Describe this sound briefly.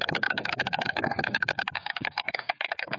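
White stork clattering its bill.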